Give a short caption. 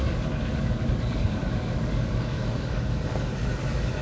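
Small motorboat's engine running steadily as the boat manoeuvres slowly near the shore.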